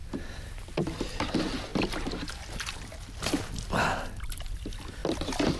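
A dip net working live pilchards in a bait cooler on a plastic kayak: water sloshing, with a few sharp knocks of the net and gear against the plastic, the loudest about a second in and again near the end.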